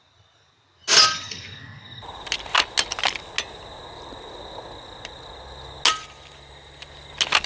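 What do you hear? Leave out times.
A .22 FX Impact M3 PCP air rifle firing slugs.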